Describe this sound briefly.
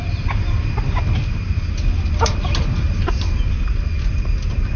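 Egyptian Fayoumi chickens clucking, a few short clucks spaced out over a low steady rumble.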